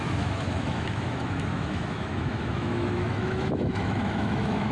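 Steady wind rush on the microphone of a phone carried on a moving bicycle, with road noise from riding among a group of cyclists.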